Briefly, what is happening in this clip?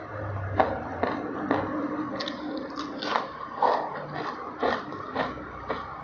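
Close-miked chewing of a person eating a meal by hand.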